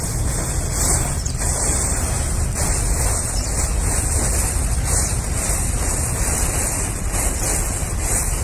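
Row of standing matchsticks burning one after another in a chain, giving a steady hiss with faint crackling, over a low wind rumble on the microphone.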